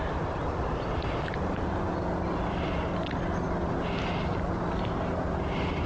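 Outdoor background noise: a steady low rumble with soft rustling now and then and a few faint clicks.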